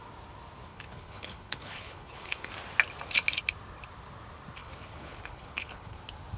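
Scattered light clicks and taps from hands handling small fire extinguishers and setting them on the ground, with a quick run of clicks a little past the middle.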